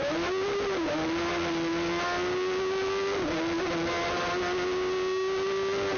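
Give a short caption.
Race car engine at high revs, heard from inside the stripped cabin on a hillclimb run. The note climbs and falls again and again with throttle and gear changes.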